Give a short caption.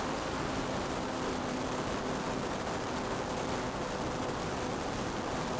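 Wind rushing over the microphone of a radio-controlled model plane in flight, with the steady hum of its motor and propeller underneath.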